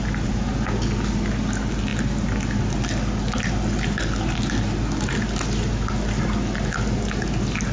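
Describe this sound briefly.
Maltese dog chewing a dried pig ear slice: irregular sharp crunches and clicks of teeth on the hard chew, over a steady low hum.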